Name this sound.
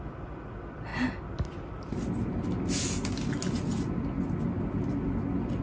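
chopsticks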